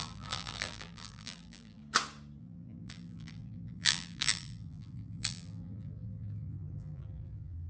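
Sig Sauer MCX Rattler Canebrake CO2 .177 air rifle: a quick series of small clattering clicks as the magazine is pushed in, then four sharp shots, two of them about half a second apart. A steady low hum runs underneath.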